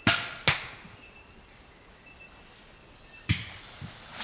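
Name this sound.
insects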